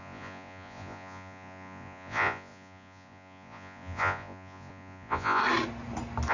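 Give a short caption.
Kitchen knife chopping yardlong beans on a wooden cutting board: about ten sharp, irregular knocks of the blade hitting the board, with a steady low hum underneath.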